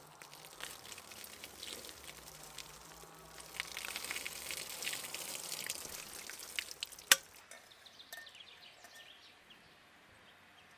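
Water poured over an upturned stainless steel pot, splashing and rinsing away cleaning foam that crackles and fizzes. The fizzing gets louder around the middle, a single sharp click comes about two-thirds of the way through, and it dies down near the end.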